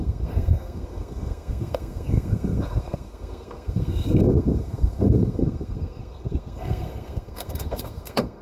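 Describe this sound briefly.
A hand tool working a car battery terminal clamp as the battery is reconnected and tightened: irregular metallic clicks and scrapes.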